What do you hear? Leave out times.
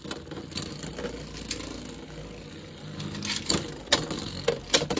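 Two Beyblade X spinning tops, Wizard Arrow against Wyvern Gale, spinning in a clear plastic stadium.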